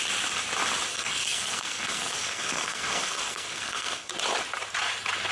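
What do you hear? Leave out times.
Skis scraping and crunching over rough, tracked snow at speed: an uneven hiss with louder crunches now and then.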